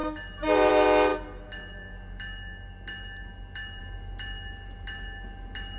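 Approaching diesel locomotive sounding its multi-tone horn: a short toot, then a longer blast. After that a bell dings steadily, about three strikes every two seconds, over the low rumble of the train.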